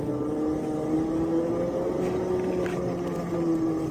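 7½-inch gauge ride-on locomotive running slowly along the track, a steady motor hum whose pitch drifts gently up and down, with a few faint ticks.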